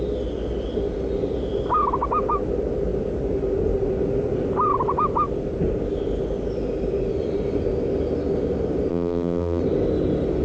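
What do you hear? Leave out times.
Zebra dove (perkutut) cooing.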